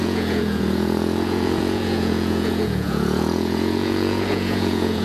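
Modified motocross bike's engine running hard as it pushes through deep mud, its note dipping sharply about two and a half seconds in and climbing back.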